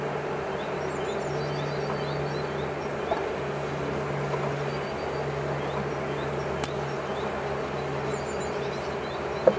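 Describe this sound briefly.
Honeybees buzzing over an open hive, a steady low hum.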